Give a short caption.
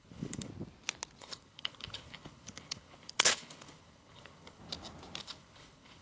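Loose gravel stones and dry plant stems handled by hand: scattered sharp clicks, knocks and crackles at an irregular pace, with quiet gaps between them.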